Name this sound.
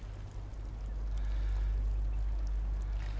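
water lapping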